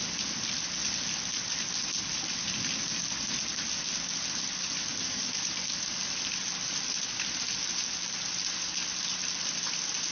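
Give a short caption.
Steady rain falling in a mild thunderstorm.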